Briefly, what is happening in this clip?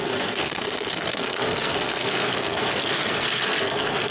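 Violent tornado winds and rain buffeting a moving car, heard from inside the cabin as a steady, dense rush of noise.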